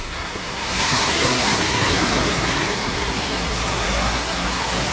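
Small Black Sea waves breaking and washing over a pebble beach: a steady rush of surf that grows louder about a second in.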